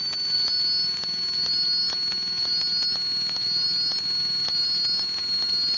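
Piper Cherokee's single piston engine droning steadily in cruise, with a steady high-pitched whine over it and a pair of short rising chirps about once a second.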